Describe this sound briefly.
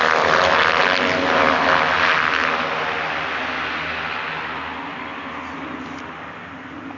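A pack of Kawasaki 300-class racing motorcycles passing at high revs, several engines at once with pitches rising and falling.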